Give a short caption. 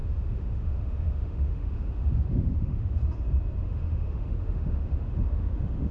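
Wind buffeting the camera's microphone outdoors: a steady, deep, fluttering rumble.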